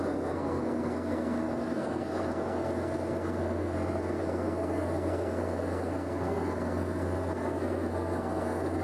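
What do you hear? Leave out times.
Mercedes 904 four-cylinder diesel engine of a Getman A64 boom truck driving the truck along.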